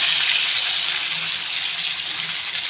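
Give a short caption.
Marinated fish shallow-frying in hot oil in a flat pan.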